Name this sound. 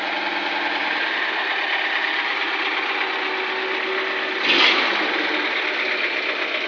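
car engine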